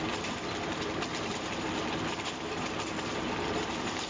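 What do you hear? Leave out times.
Wheeled tractor's diesel engine running steadily under load while its chain trencher cuts open the asphalt, with a continuous grinding rattle of the cutting teeth.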